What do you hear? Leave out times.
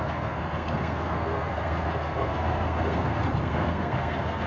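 TU2 narrow-gauge diesel locomotive's V12 diesel engine running and building up as the locomotive pulls away on its own from its coaches during shunting.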